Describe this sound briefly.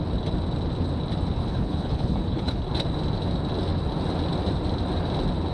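Velomobile rolling fast on asphalt: a steady rush of tyre and wind noise through its shell, with a thin high whine running throughout and a few faint clicks.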